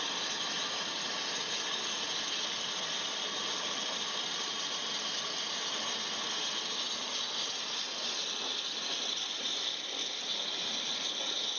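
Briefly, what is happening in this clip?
Abrasive waterjet cutting through 80 mm thick glass: a loud, steady hiss from the high-pressure jet.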